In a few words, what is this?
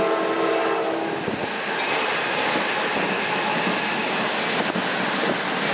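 train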